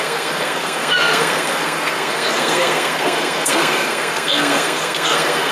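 Outdoor ambience: a steady, low hiss of background noise with a few faint, brief distant sounds, such as far-off voices or birds, about half a second in and again around the middle.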